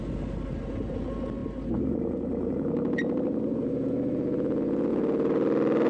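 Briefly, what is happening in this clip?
2013 Ford Mustang GT's 5.0-litre Coyote V8 heard at the Borla S-Type axle-back exhaust tip while driving: a low rumble at cruise.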